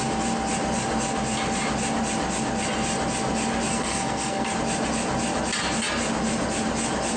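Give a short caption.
Blacksmith's coal forge burning under an air blast: a steady rushing hiss with a faint steady hum from the blower.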